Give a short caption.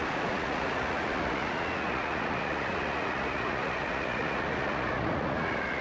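Onboard sound of a Sky Surfer electric RC glider in flight: the motor and propeller whine.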